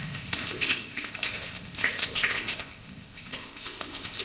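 Crushed garlic frying in hot oil in a nonstick pan: a steady sizzle dotted with many sharp crackles and pops.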